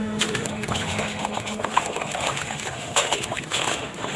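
Plastic toys being swished and dunked by hand in a basin of muddy water, with irregular splashes and dribbling water.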